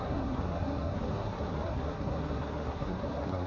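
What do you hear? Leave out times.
Comco Ikarus C42C ultralight's piston engine and propeller droning steadily in cruise, heard from the cockpit.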